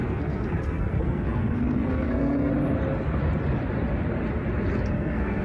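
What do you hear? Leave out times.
Steady outdoor rumble of wind noise on the microphone.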